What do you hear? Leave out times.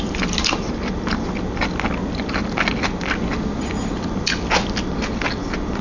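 Close-miked eating of stir-fried chicken and bell peppers: quiet chewing and soft crunches.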